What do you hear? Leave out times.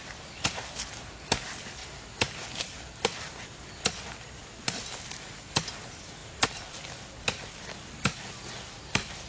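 Steady, rhythmic chopping with a hand tool.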